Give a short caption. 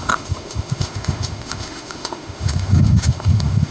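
A dog chewing raw beef brisket on the bone.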